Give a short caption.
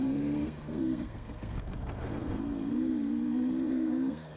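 KTM dirt bike's engine heard up close from the bike, revving up and down over and over as the rider works the throttle around a motocross track, with short dips in the engine note between pulls.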